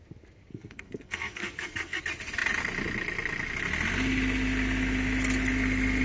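A New Holland 18 hp compact tractor engine is cranked by its starter for about a second and a half, catches, and settles into a steady run. A few light clicks of the controls come before the cranking.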